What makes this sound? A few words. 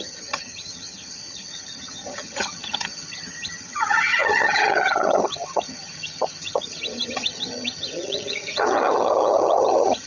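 chicken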